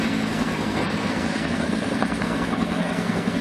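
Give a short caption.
Firefighting helicopter hovering low over the water.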